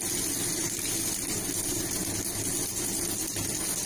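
Spiral pasta sizzling steadily in a hot cast-iron skillet, an even hiss over a steady low hum.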